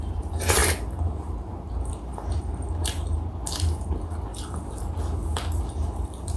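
Fingers squishing and mixing rice and dal on a metal plate, with chewing of a mouthful of rice, over a low steady hum. One brief, louder squish about half a second in, with a few fainter ones later.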